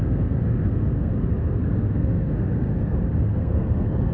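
Jet airliner's turbofan engines heard from inside the cabin during the climb after takeoff: a loud, steady rush of engine and air noise with a faint steady hum.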